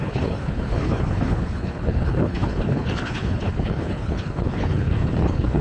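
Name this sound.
vehicle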